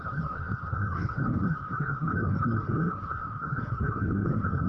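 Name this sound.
siren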